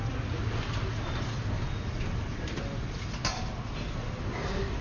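Steady low rumble of background noise at a street food stall. Over it come a few light knocks and clinks of fruit being handled, the clearest about three and a half seconds in.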